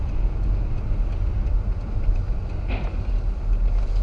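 Steady low rumble of a car driving, engine and road noise heard from inside the cabin through a dashcam's microphone.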